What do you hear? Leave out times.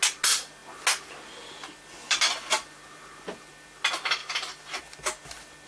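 Sharp metallic clicks and snaps, irregularly spaced, from a shotgun's action and mechanism being worked by hand.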